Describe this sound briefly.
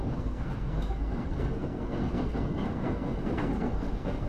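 Joban Line rapid train heard from inside the carriage, running and slowing as it pulls into a station: a steady rumble of the car with irregular clacks of the wheels over rail joints and points.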